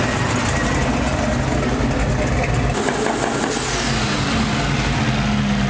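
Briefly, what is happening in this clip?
A late-1970s Pontiac Firebird Trans Am's V8 running loud as it pulls away from a burnout.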